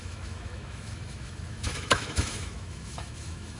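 Steel cleaver chopping grilled chicken on a wooden chopping block: a few sharp knocks, one at the start and two close together just past one and a half seconds in, over a steady low rumble of wind and traffic.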